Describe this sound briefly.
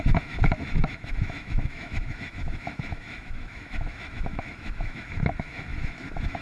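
Footsteps of a person walking through dry leaves and long grass, picked up by a body-worn camera.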